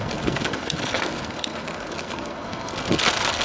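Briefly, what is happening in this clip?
Wind rushing over the microphone of a moving bicycle, with clicks, knocks and rattles from the bike over the pavement and swells of noise as it turns.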